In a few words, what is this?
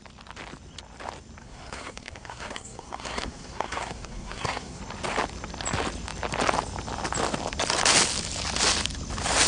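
footsteps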